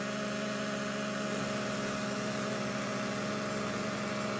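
Three small two-stroke nitro glow engines on a four-engine Traxxas RC truck idling together with a steady buzz, while the fourth has not yet started.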